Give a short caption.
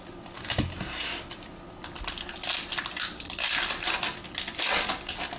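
Plastic wrappers of trading-card cello packs crinkling and crackling in irregular bursts as the packs are handled and torn open by hand.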